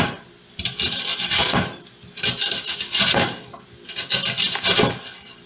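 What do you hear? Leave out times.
Kitchen knife slicing a whole white onion into rings on a plastic cutting board: about six separate cutting strokes, each drawing through the onion and ending in a sharp tap of the blade on the board.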